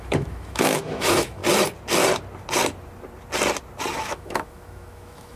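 Hand screwdriver turning out the screw behind the rear airbag cover panel on a 2012 Subaru Forester's interior pillar trim: a run of about ten short strokes, roughly two a second, with a brief pause about three seconds in.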